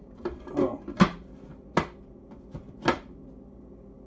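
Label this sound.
food processor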